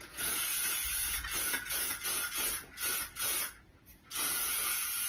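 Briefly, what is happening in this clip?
Aerosol hair spray (a shine spray) hissing from the can in a series of bursts.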